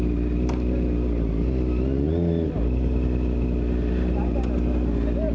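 Motorcycle engine idling steadily, with a brief blip of the throttle about two seconds in.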